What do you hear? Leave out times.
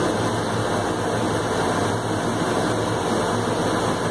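New Holland RG140B motor grader's diesel engine running steadily, heard from inside the cab.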